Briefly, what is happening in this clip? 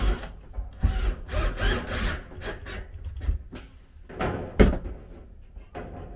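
Cordless drill driving a screw into a corrugated sheet-metal shower wall panel.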